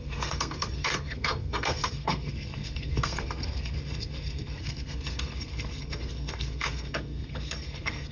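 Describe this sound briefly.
Irregular metallic clicks, taps and short rattles of a hand tool working on an oil burner's fittings, in scattered clusters, over a low steady hum.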